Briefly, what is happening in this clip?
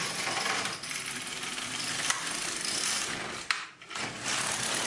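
The carriage of a Silver Reed LK150 mid-gauge knitting machine is pushed back and forth across the needle bed, knitting rows of waste yarn to scrap off the work. Each pass is a steady rasping rattle of the needles, with about five passes separated by short pauses as the carriage changes direction.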